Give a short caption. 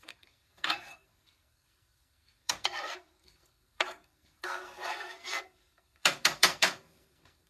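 Spatula scraping and stirring minced garlic around a nonstick frying pan, mixed with intermittent clinks and clatter of pots and utensils.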